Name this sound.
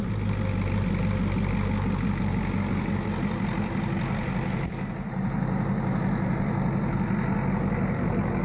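diesel engine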